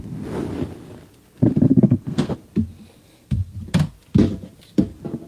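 Handling noise on a phone microphone while earphones are being put in: irregular knocks and thumps with short rubbing sounds, several sharp clicks in the second half.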